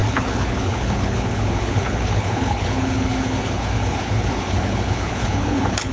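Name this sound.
machine hum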